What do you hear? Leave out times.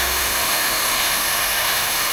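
Dry ice blaster's nozzle jetting compressed air and dry ice pellets against a tyre to clean it.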